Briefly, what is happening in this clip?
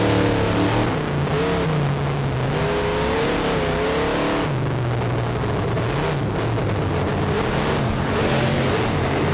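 Off-road autocross race vehicle's engine at racing pace, its pitch climbing and dropping back again and again as it accelerates, shifts and lifts through the turns, over a constant rough noise of tyres and dirt.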